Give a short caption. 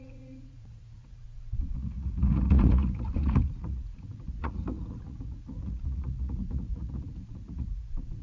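Bathtub water sloshing and splashing around a submerged waterproof camera, heard muffled through its own microphone over a steady low hum.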